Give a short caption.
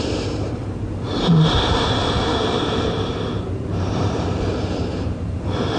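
Slow, deep breathing by a person in a resting yoga pose.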